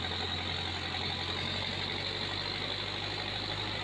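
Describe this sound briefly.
Backhoe loader's diesel engine running under changing load, its pitch stepping up and down as the machine pushes soil with its front bucket and reverses.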